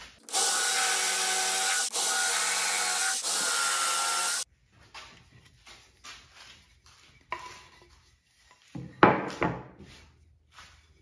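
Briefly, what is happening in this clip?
Wooden boards knocking and clattering on a workbench as they are handled.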